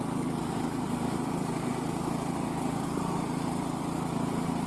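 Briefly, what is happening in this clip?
Small single-cylinder gasoline engine of a homemade motorized snow sled running steadily as the sled travels through snow.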